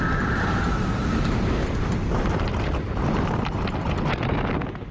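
Cheetah Hunt steel roller coaster train running fast along its track, heard from the front seat: wind buffeting the microphone over a low rumble and rattle from the wheels. A high squeal fades out in the first second and a half.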